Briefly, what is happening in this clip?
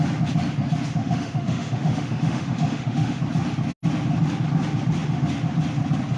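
Fast, steady pounding of Aztec dance drums, dense and loud.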